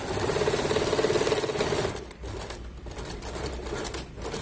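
Electric sewing machine stitching the hem of a net-and-lining kurti. It runs in a steady rapid stitch for about two seconds, then goes in shorter, quieter spurts with brief stops.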